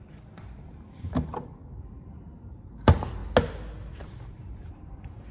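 Tailgate of a VW T6 California van being shut: a couple of light knocks, then two sharp bangs about half a second apart, the first the loudest.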